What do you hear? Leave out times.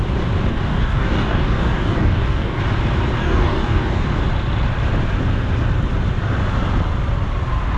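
Honda Super Cub C125's 125 cc air-cooled single-cylinder engine and exhaust running as the bike is ridden.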